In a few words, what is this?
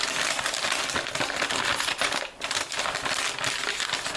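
paper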